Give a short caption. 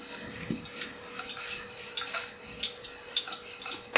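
Hands and a wooden rolling pin working a thin sheet of flour dough on a counter.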